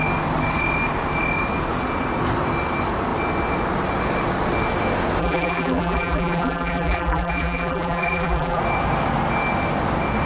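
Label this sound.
reversing alarm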